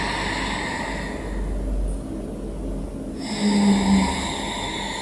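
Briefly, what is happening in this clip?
Ujjayi breathing: two slow, long breaths drawn through the nose, with a soft ocean-like rasp from the air passing the back of the throat and a pause between them.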